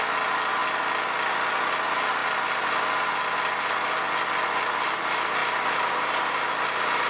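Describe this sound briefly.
Mini metal lathe running, its spindle turning a PVC pipe against the cutting tool, with a knocking from the gear train: the drive gears stripping out.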